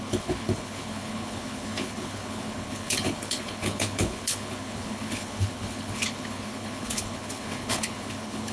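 Scattered light clicks and taps of a screwdriver and a transistor radio amplifier board with a metal cover being handled while its screws are undone. The clicks come singly and in small groups, with a quick cluster about three to four and a half seconds in.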